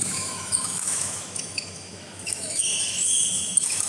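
Badminton rally: sharp racket hits on the shuttlecock, with sports shoes squeaking on the court mat as players move.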